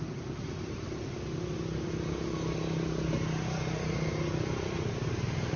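An engine runs steadily with a low hum, getting gradually louder over the last few seconds.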